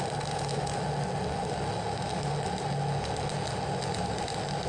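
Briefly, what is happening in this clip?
Dual-shield flux-cored welding arc on ESAB 7100 wire under C25 gas, burning without a break as a vertical bead is laid. It makes a steady crackle peppered with fine pops, with no pauses in the arc.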